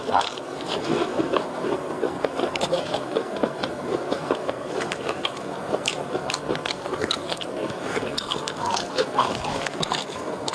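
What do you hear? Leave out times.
Close-miked chewing of a soft bread roll and French fries, with many small clicks of the mouth and no talking.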